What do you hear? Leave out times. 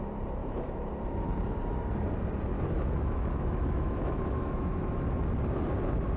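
Go-kart engine heard from on board under heavy wind rumble.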